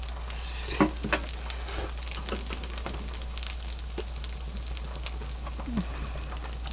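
Close-miked eating sounds: wet chewing and slurping of noodles and fried rice, with irregular mouth clicks and a few sharper clicks about a second in, over a steady low hum.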